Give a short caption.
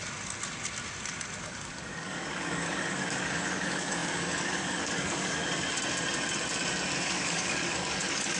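Model trains running on a layout: a steady rolling clatter of small wheels on track with motor hum.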